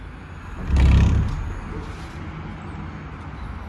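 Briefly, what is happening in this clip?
Street noise through a just-opened window: a steady hum of city traffic.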